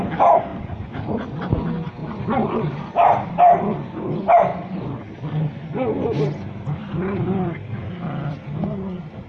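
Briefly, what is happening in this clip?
Dogs barking.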